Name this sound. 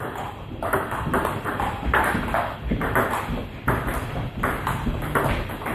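table tennis ball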